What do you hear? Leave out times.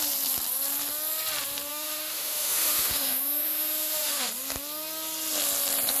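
Parkside PRT 550 A3 electric grass trimmer's 550-watt motor running with its twin nylon line whirring.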